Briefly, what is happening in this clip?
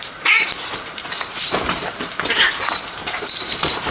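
A hairless cat giving short meowing cries during a play-fight with a hairless dog.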